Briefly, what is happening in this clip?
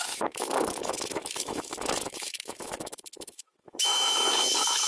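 Sandpaper rubbed by hand over a small cast aluminum part: rough scraping strokes, broken into short pieces by abrupt cuts to silence.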